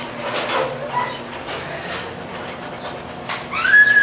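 Five-week-old Siberian husky puppies whimpering: a few short high whines about a second in, then a louder whine that rises and holds near the end, with some rustling around them.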